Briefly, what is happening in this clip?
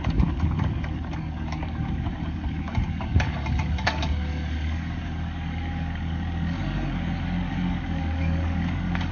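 Mini excavator's diesel engine running steadily.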